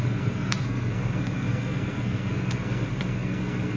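A steady low mechanical hum, like a fan or appliance motor running, with two or three faint light clicks.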